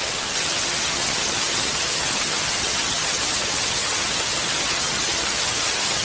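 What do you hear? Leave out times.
Loud, steady static hiss like white noise, even across all pitches and strongest in the highs, with nothing else heard through it.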